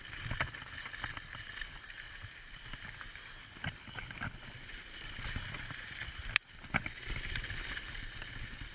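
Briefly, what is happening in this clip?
Downhill mountain bike ridden fast down a dirt trail: a steady rumble and rattle of tyres, suspension and frame over the rough ground, with sharper knocks as it hits bumps.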